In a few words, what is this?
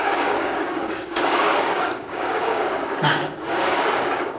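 breathing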